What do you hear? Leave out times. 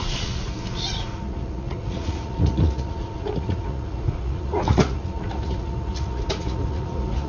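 Steady room hum with scattered light knocks, taps and rustles of kittens playing on the floor and a person handling things close to the microphone.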